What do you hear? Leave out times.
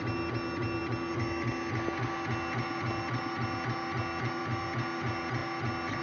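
3D printer running a print job: its motors drive the print head and bed back and forth with a fast, even pulsing, over a steady whine.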